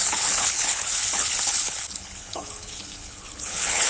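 Sliced onions sizzling in hot oil in a karahi, with a metal spatula scraping and stirring against the pan. The sizzle drops away for about a second and a half midway, then comes back strongly near the end.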